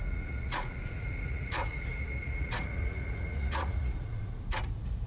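Clock ticking once a second, evenly, over a low steady drone, with two faint high held tones that drop out about four seconds in.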